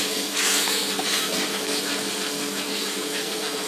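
Manchurian gravy sizzling and bubbling in a hot wok as cornflour slurry is stirred in, with a louder surge of sizzling about half a second in. A steady low hum runs underneath.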